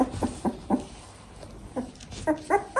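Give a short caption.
Sixteen-day-old Labrador puppies squeaking and whimpering in short, rapid calls.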